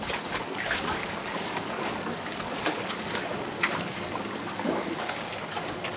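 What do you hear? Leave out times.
Fillet knife cutting through a fish on a wooden board, with irregular scrapes and clicks, over a steady wash of water noise.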